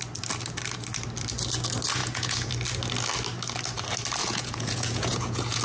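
Foil wrapper of a Pokémon booster pack crinkling as it is handled and torn open: a dense, uneven run of small crackles.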